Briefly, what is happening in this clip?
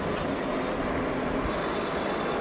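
Electric scooter riding along a road: steady wind buffeting on the chest-mounted microphone and tyre rumble, with a faint motor whine that rises and falls in pitch as the speed changes.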